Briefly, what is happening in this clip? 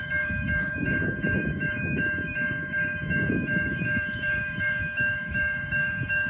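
Level crossing warning bells ringing steadily, over the low rumble of a freight train hauled by Pacific National NR class diesel locomotives.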